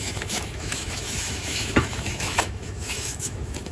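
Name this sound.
doll handling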